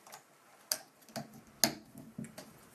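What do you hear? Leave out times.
A few sharp clicks and taps from a dog wheelchair's aluminium frame and leg-ring fittings as they are handled and fastened.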